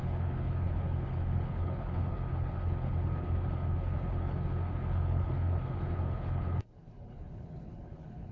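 Steady low rumble and hiss with a faint steady high tone, picked up by the trail camera's microphone; about six and a half seconds in it cuts off abruptly to a quieter, even hiss.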